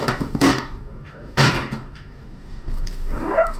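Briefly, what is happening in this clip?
Foil trading-card pack wrappers crinkling and being torn open by hand.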